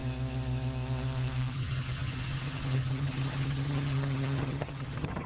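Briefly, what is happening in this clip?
Electric motors and 15x5.5 propellers of a multirotor drone, heard from close by on the craft: a steady buzzing hum whose pitch shifts as the motors speed up and slow down.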